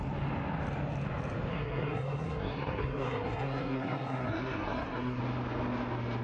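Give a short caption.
Douglas DC-3's twin radial piston engines and propellers droning steadily as it flies past, the tone sweeping and phasing as the aircraft moves overhead.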